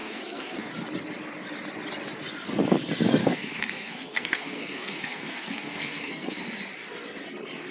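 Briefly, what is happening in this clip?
Aerosol spray paint cans hissing onto a wall in short and longer bursts, the hiss cutting off and starting again many times.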